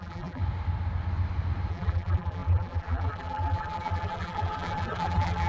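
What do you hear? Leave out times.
Canadian Pacific freight train passing close by.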